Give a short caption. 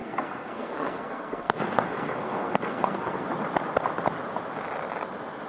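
Aerial fireworks display heard from about a quarter mile away: many sharp bangs of bursting shells scattered throughout, over a continuous background of distant firework noise.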